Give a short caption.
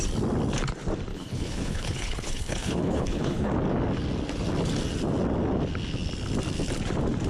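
Giant Trance Advanced 1 full-suspension mountain bike riding fast down a dirt trail: tyres rolling and skidding on loose dirt, with the bike rattling and clattering over bumps. Heavy wind noise buffets the action camera's microphone throughout.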